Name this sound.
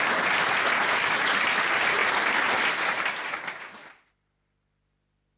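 audience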